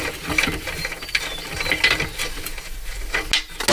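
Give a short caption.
Fishing-rod holder being wiggled and twisted on its mount on a boat's side rail: repeated clicking and rattling.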